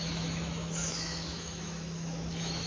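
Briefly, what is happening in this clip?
Paper box making machine running: a steady low hum.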